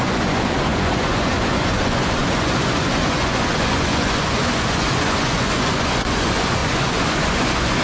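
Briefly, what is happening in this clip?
Waterfall pouring into a pool: a steady, dense rush of falling water that stays even throughout.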